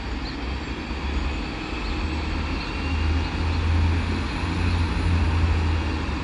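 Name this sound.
diesel railcar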